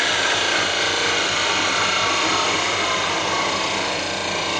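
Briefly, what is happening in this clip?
Parting tool cutting into a wooden whistle blank spinning on a Delta 46-460 lathe: a harsh scraping hiss over the steady hum of the lathe.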